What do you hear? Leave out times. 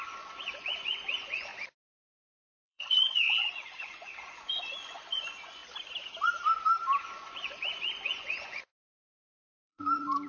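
Birds calling and chirping, with quick runs of chirps.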